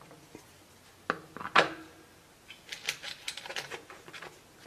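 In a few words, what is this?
air filter housing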